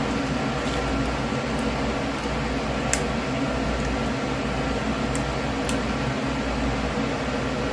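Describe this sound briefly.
Steady low mechanical hum of room background noise.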